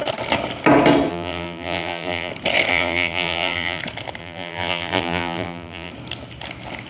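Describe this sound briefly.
Thin clear plastic packaging crinkling and rustling as it is handled and pulled off a toy spinning top.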